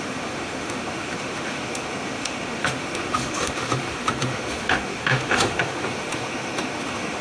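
Clicks and knocks of hands handling a disassembled laptop's motherboard and plastic chassis, a scattered run of sharp taps loudest about four and a half seconds in.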